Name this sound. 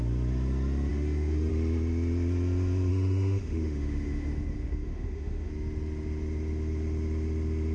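motorcycle engine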